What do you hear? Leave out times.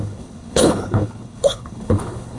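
Sharp metal-on-metal taps, four strong ones and several lighter, as a new wheel seal is tapped down into a motorcycle wheel hub where it sits a little high.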